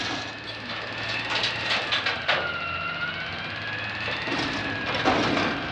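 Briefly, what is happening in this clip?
Natural-gas front-loader garbage truck working its hydraulics to lift a dumpster.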